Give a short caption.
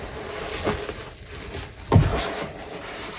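Hands squeezing and kneading a kitchen sponge soaked in wet, foamy scouring-powder paste: faint, irregular squelching and crackling of foam.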